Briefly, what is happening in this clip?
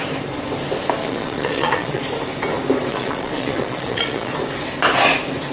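Cherry tomatoes and cucumber slices being set down on a ceramic plate: a scatter of light taps and clinks.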